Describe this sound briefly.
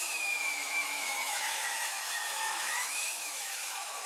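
Metabo KGS18 LTX 216 18-volt cordless brushless sliding miter saw spinning up and cutting through a 2x8 at 45 degrees.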